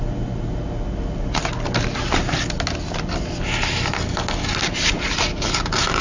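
Paper pages of a picture book being turned and handled close to the microphone: irregular rustling and crinkling with sharp little knocks, starting about one and a half seconds in after faint room hum.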